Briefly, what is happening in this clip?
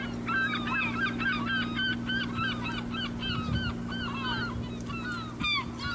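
A flock of birds calling.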